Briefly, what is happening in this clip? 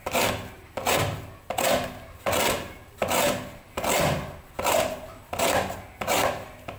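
Lemon being grated on a flat stainless-steel hand grater.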